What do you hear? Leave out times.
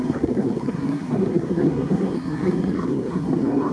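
Steady low rumble of wind buffeting the microphone, mixed with the motor and wake of a rigid inflatable boat towing an inflatable tube close by.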